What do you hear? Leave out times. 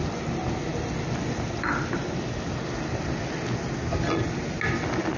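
Pot of onion, tomato and green chili soup base bubbling on the stove with a steady sizzling hiss. A few short sharp clicks stand out.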